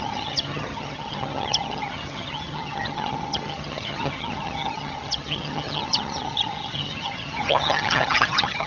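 Wildlife ambience: a short buzzy call at one pitch repeated about every second or so, with scattered short high chirps that grow busier near the end.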